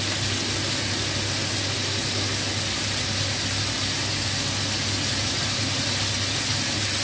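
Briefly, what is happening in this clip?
Marinated chicken pieces frying in oil in a wok, a steady sizzle, with a constant low hum underneath.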